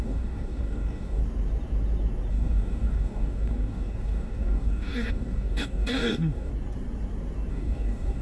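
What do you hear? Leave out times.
Steady low rumble of a long freight train of covered hopper cars rolling past, heard from inside a stopped car.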